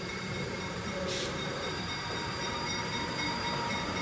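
Diesel switcher locomotive drawing passenger coaches slowly closer, its engine running steadily and growing a little louder. A short hiss comes about one and a half seconds in.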